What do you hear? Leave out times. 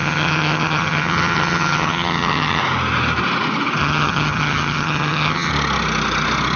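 Blue Ford tractor's diesel engine running under heavy load as it hauls an overloaded trailer.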